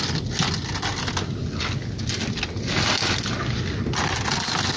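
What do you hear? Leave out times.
Thin plastic bag rustling and crinkling in irregular bursts as small items are handled over it, with a few sharp clicks mixed in.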